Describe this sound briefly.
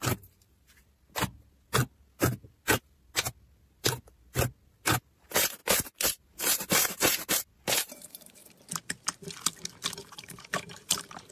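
Hands squeezing and kneading slime: a run of sharp clicking pops with softer sticky, wet squelching in between.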